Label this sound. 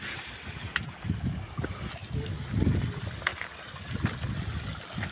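running water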